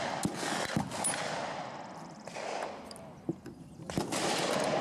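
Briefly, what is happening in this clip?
Rifle gunshots from several guns on an outdoor firing line, a dozen or so sharp reports at irregular spacing, each trailing off in a long rolling echo.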